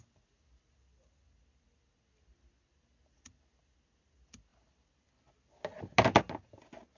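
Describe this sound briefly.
A few sharp snips of a bonsai branch cutter cutting twigs off a small conifer, the first the loudest.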